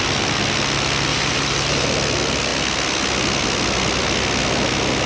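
Paramotor engine and propeller running steadily in flight: a constant drone under a broad hiss of wind.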